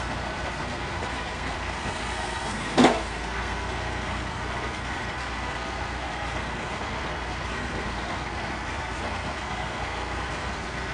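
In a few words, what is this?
circular sawmill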